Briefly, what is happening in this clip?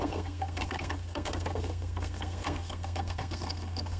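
Hands handling the plastic casing and trays of a Canon all-in-one printer, with many small irregular taps and clicks and a few louder knocks. A steady low hum runs underneath.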